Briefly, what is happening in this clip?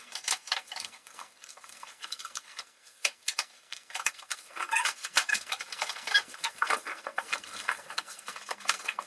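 New plastic evaporator cover with a styrofoam back being worked and squeezed into place against the inside wall of a Samsung fridge: a steady run of irregular plastic clicks, taps and knocks.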